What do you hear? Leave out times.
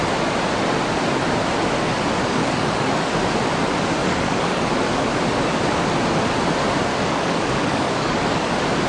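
Himalayan river in flood, swollen and silt-laden, rushing past in a steady, loud, unbroken wash of water noise.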